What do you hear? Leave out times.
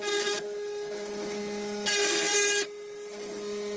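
3018 Pro desktop CNC router milling a wooden block with a small end mill in an ER11 collet.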